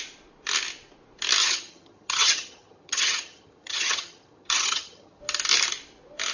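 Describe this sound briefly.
Metal rasping of the Raccea 019 flat-burr grinder's threaded burr carrier (grind-adjustment collar) being unscrewed by hand.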